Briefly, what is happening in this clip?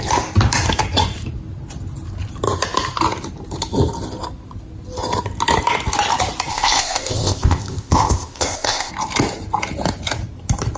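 Slime being squeezed out of plastic bottles and worked by hand in a plastic bowl: irregular sticky squelches, crackles and small pops.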